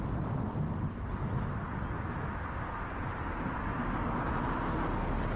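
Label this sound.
traffic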